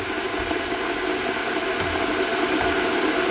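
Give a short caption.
Electric kettle heating water back toward the boil: a steady rushing hiss that grows slowly louder.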